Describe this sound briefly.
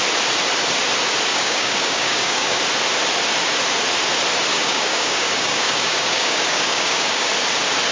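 Ban Gioc Waterfall's many cascades pouring into the pool below: a steady, unbroken rush of falling water.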